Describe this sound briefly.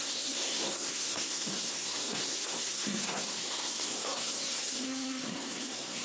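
Battered prawns sizzling in hot oil in a wok with chopped red peppers, chilies and garlic, a steady hiss with scattered taps and scrapes of a wooden spatula as they are stir-fried.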